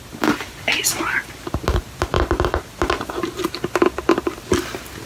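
Black handbag being handled and set down: rustling with scattered sharp clicks and knocks, in a quick run about one and a half to two and a half seconds in.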